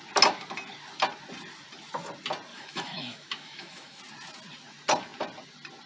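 Irregular metallic clicks and clinks of steel hardware being fitted by hand to a tow-bar mounting bracket: a bolt, lock washer and locking nut being handled and threaded on. The sharpest clicks come about half a second in and again past halfway.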